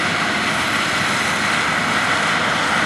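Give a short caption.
Oxbo Pixall seed corn harvester picking corn with a tractor running alongside.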